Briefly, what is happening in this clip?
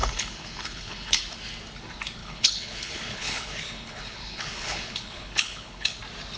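Cooked crayfish shells cracking and crackling as they are twisted apart and peeled by hand, with chewing: many sharp clicks at irregular intervals.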